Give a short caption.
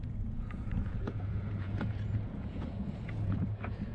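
Bicycles rolling along an asphalt path: a steady low rumble of wind on the microphone and tyres, with scattered light clicks and rattles.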